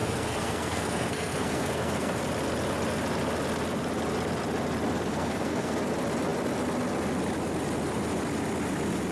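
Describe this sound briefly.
Combine harvester running steadily as it cuts wheat: a loud, continuous engine drone together with the noise of the header's reel and feed auger taking in the crop.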